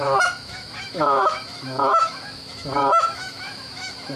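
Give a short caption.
Canada geese honking.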